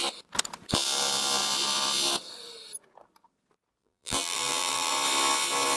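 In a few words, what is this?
TIG welder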